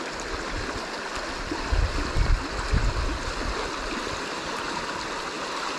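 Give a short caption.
Steady rush of a shallow river flowing and rippling past the bank.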